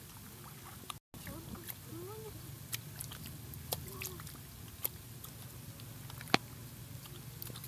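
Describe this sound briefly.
Bare hands digging and scooping in wet mud: soft wet squelching with scattered sharp clicks and ticks of clods and small stones.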